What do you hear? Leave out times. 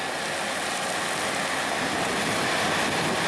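Cat 336EL excavator's C9.3 ACERT diesel engine running steadily at working speed as the machine digs dirt with its bucket.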